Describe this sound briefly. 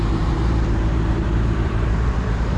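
A steady low machinery rumble and hum that never changes level, with a few faint clicks from hand tools working on wire connectors.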